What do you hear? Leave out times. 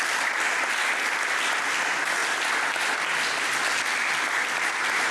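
Audience applauding steadily, a continuous dense clapping.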